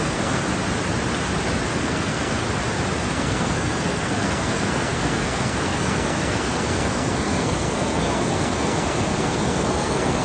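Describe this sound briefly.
Fast-flowing river water rushing steadily, with whitewater along the rocky bank.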